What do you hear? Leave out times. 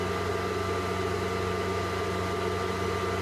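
High-speed cooling fans of an iBeLink ASIC Dash miner running in mining mode: a loud, even rush of air with several steady whining tones over it.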